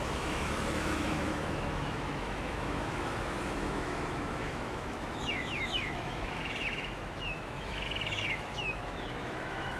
A flock of birds gathered at the corner birdsong, Sony ECM-MS907, Sony Hi-MD MZ-RH1
25 February 2012, 18:10